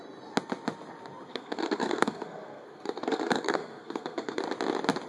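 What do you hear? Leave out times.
Aerial fireworks display: shells bursting in a run of sharp bangs.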